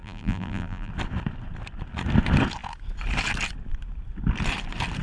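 Bracken rustling and crunching as dense fronds brush and scrape past close to the microphone, in irregular surges with a few knocks.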